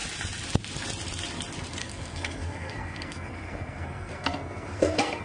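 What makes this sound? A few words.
frying oil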